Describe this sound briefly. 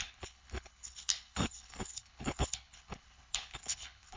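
Clear plastic carrier sheet being peeled slowly off cooled flocked heat-transfer vinyl on a plush toy, giving faint, irregular crinkles and crackles.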